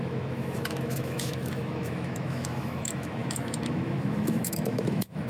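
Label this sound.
metal parts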